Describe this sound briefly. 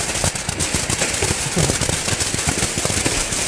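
Lesli Red Blink firework fountain burning: a steady spraying hiss packed with rapid crackling and popping from its red strobe stars.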